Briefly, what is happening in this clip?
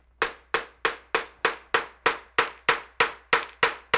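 Small hammer pounding a leaf through a paper towel onto paper, hammering the leaf's pigment into the paper.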